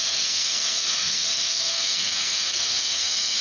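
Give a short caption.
DR-T300 hot air welding machine running, its hot-air nozzle giving a steady, loud high hiss.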